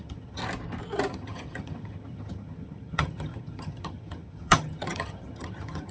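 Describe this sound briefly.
Irregular small clicks, taps and rattles of hands handling wiring and small parts inside the open metal chassis of a cassette deck while a faulty fuse is being replaced.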